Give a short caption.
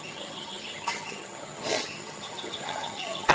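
Outdoor ambience: birds calling in short chirps and a quick trill over a steady high tone.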